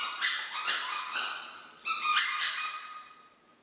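Plush squeaky toy being squeezed in a Chihuahua puppy's jaws, giving a run of loud pitched squeaks, then a second run about two seconds in that fades out before the end.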